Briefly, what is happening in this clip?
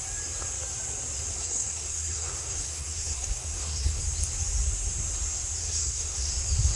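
Steady high-pitched drone of insects.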